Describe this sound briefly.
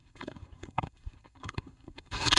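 Scattered light clicks and knocks of a tool and wiring being handled.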